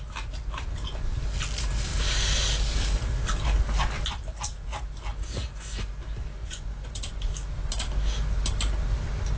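Close-miked chewing of crisp sweet persimmon: scattered wet crunches and mouth clicks, with a denser crunch about two seconds in, over a steady low hum.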